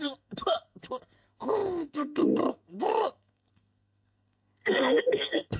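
Several short, drawn-out vocal sounds from a person, rising and falling in pitch, then a pause, then a voice over a phone line about four and a half seconds in.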